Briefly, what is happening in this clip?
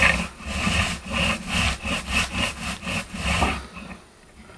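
Paint roller on a wooden extension pole rolled back and forth over a ceiling.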